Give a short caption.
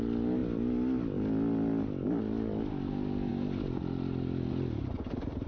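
Single-cylinder four-stroke motocross bike, a 2018 Yamaha YZ250F, ridden hard with the engine revving up and down.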